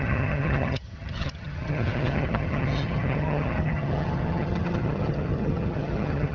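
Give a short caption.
Safari vehicle's engine running.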